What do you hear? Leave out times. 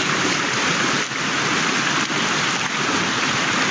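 River water rushing steadily: a loud, even hiss of flowing water.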